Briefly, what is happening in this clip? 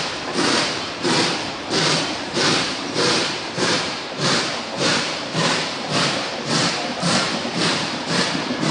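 Hr1 steam locomotive No. 1009 pulling away with its train: evenly spaced exhaust chuffs that quicken and grow fainter as the engine gathers speed and moves off.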